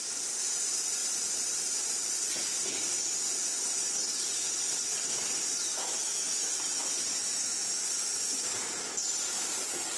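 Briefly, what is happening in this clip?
Automatic carton case-packing line running: steady machinery noise of the case packer and conveyors, with a constant high hiss and a few scattered knocks and clacks.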